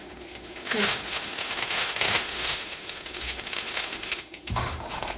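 Clear plastic protective film on a diamond painting canvas crinkling and rustling as it is lifted and handled by hand, a jumble of small crackles starting about half a second in.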